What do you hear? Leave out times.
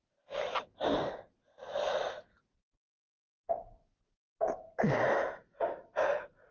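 A man grunting and breathing hard with effort while curling a heavy cable bar.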